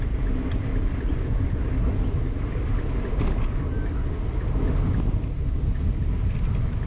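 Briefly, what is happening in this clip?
Wind buffeting the microphone of a camera on a moving bicycle: a steady low rumble, with scattered light clicks and rattles from the bike.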